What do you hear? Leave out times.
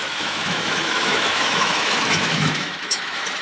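Prewar Lionel O gauge electric toy trains running on a three-rail metal track layout: a steady whirring of the motors and wheels on the rails.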